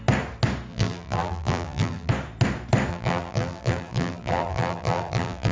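Metal meat mallet pounding chicken breasts flat through plastic wrap on a plastic cutting board. It strikes in a steady, even rhythm of about three sharp blows a second.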